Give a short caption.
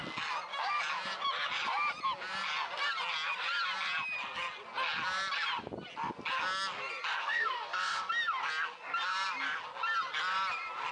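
A flock of geese honking continuously, many calls overlapping with no break.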